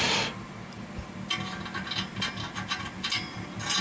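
Light clicks and taps of small metal parts as a round push button is fitted into the hole of a machined aluminium front panel and fastened from behind, after a brief scrape near the start.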